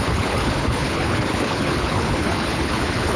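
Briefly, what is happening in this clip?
Mountain stream rushing over rocks and a fallen log, a steady, even rush of water.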